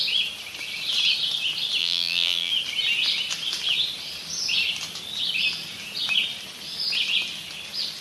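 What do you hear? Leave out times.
Dawn chorus of several songbirds singing densely and without a break, over a steady hiss of light rain.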